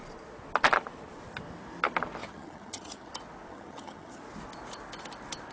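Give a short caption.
Sharp metal clicks and small clatters from a screwdriver unscrewing the wooden crank handle from the cast-iron hand wheel of an antique Willcox & Gibbs sewing machine.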